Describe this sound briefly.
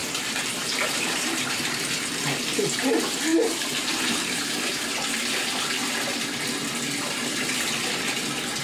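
Bathtub faucet running steadily into the tub.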